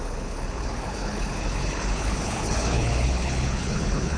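Box truck driving past close by, its engine rumble growing louder and peaking a little after halfway, over the hum of street traffic.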